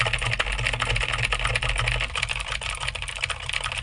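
Mechanical keyboard with clicky Gateron Blue switches being typed on steadily, a fast irregular run of faint key clicks. It is picked up from the side by a dynamic vocal microphone that is rejecting much of the noise.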